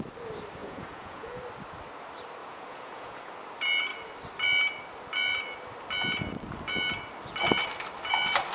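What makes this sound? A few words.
level crossing alarm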